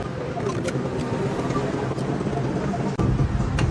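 Light metallic clicks and knocks as a tiller's steel handlebar joint is seated on its bracket and a locking pin is pushed through, over a steady background rumble that grows louder about three seconds in.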